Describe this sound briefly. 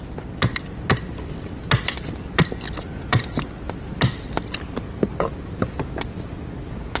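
Axe chopping into a log.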